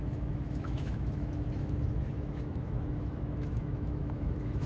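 A steady low motor hum with one constant droning tone, and a brief splashing hiss about four and a half seconds in.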